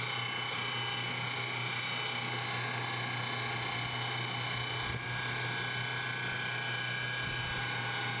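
Homemade electric outboard motor driven by an angle grinder, running steadily under way with a constant-pitch electric motor whine over a steady low hum.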